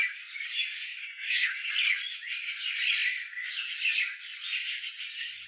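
Birds squawking and chattering in repeated bursts about once a second, thin and high with no low end, cutting off abruptly about five and a half seconds in.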